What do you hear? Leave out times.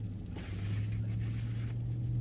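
Pickup truck engine running steadily while driving, heard from inside the cab.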